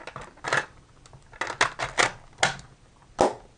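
Plastic compact cassette being handled and fitted into a Sony TC-40 cassette recorder: short scraping rustles, then two sharp clicks near the end, the last one the loudest, as the cassette door is snapped shut.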